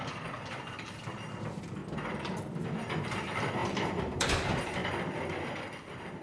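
Wheeled janitor's trash bin rolling and rattling over a hard hallway floor, with a sharp knock about four seconds in.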